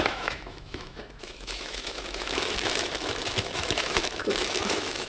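A few light knocks from handling a cardboard shoe box, then, from about one and a half seconds in, steady rustling and crinkling of tissue paper being unfolded inside the box.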